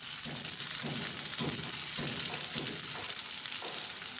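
Hot oil sizzling and crackling steadily as spring rolls shallow-fry in a frying pan.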